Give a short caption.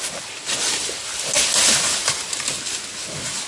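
Rustling and crackling of dry bamboo leaves and stalks.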